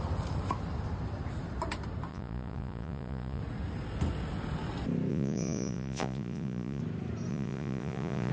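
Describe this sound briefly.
Steady roadside traffic noise.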